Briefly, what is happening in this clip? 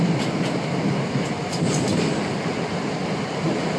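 PATCO Speedline train running along the track.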